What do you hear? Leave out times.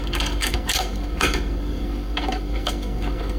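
Small screwdriver working screws out of the metal shield on an Amiga 500 Plus motherboard: irregular light clicks, ticks and taps of the driver and screws against metal and the table, over a faint low hum.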